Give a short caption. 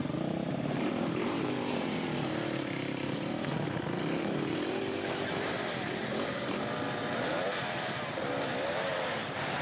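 Trail dirt bike engines revving up and down, their pitch rising and falling over and over as the bikes labour up a steep, muddy climb.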